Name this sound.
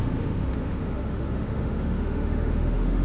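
car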